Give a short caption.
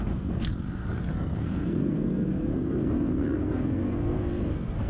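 2018 KTM EXC 250 F enduro motorcycle's single-cylinder four-stroke engine under way, its pitch climbing and dropping again and again as the throttle is opened and shut.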